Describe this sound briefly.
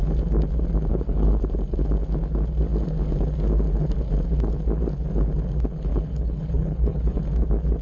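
Bicycle riding over a white gravel road: the tyres crackle and crunch on loose gravel with many small clicks and knocks, over a steady low rumble of wind on the microphone.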